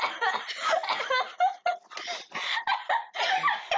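Kids laughing hard, in quick repeated bursts of giggling.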